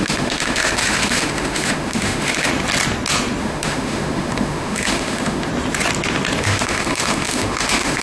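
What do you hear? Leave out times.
A sheet of A4 paper being folded and creased by hand for an origami model: irregular crinkling and rustling with small sharp crackles as the folds are pressed flat.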